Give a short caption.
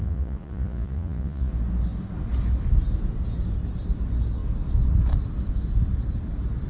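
Outdoor ambience.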